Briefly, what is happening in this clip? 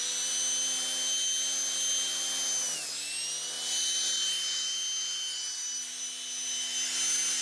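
Shark vacuum running with its turbo brush tool on the hose, sucking up fluff and carpet powder from shag carpet: a loud whine that dips in pitch and recovers again and again as the tool is worked through the pile.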